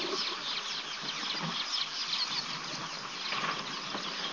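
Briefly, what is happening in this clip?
Waterhole bush ambience: a dense, continuous chatter of small birds.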